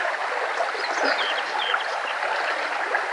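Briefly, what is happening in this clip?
Shallow brook babbling steadily over its bed.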